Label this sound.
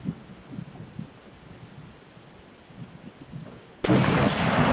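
rifle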